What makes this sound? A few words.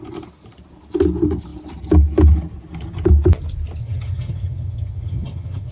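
wood fire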